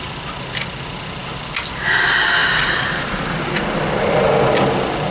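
A clock ticking quietly about once a second, with one slow deep breath through the middle: a drawn-in hiss, then a softer breath out.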